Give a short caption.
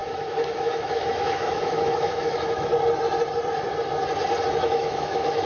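Compressed-air spray oil burner firing a long flame through a steel tube.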